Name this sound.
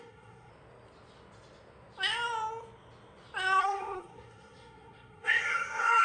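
cat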